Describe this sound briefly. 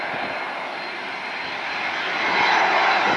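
Twin-engine jet airliner on final approach with its landing gear down. The engine noise swells as it passes close by, with a thin whine that falls slightly in pitch.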